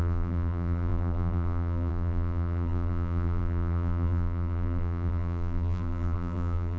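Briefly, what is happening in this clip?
Steady road and engine noise inside a car cruising at highway speed: a constant low rumble of tyres and engine with an even hum.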